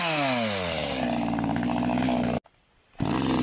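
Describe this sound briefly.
Echo CS3000 one-handed two-stroke chainsaw revving up and down again and again, dropping back to a steadier speed between bursts, as it cuts through undergrowth and small stems.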